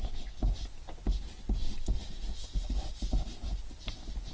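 Crayon scribbled back and forth on drawing paper in short, uneven strokes, shading in an area of the picture.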